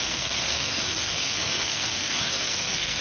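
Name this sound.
firework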